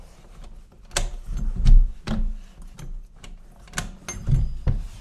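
Balcony door being opened: a run of sharp clicks and knocks from the handle and latch, with a few dull low thumps.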